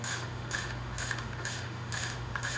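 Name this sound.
ratchet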